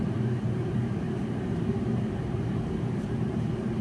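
Steady low mechanical hum with several even tones, running without change.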